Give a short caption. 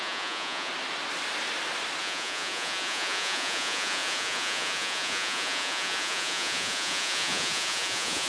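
Steady rushing, hissing noise of water churned up by a large Ro-Ro cargo ship's propeller and thrusters as it manoeuvres to berth.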